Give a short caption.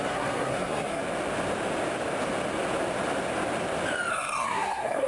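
O-M vertical boring mill running with its table spinning, a steady mechanical noise.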